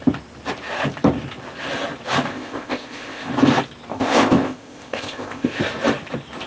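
Irregular light knocks, clicks and scuffing from hands working with painting tools and materials, with bursts of brushing or rubbing noise.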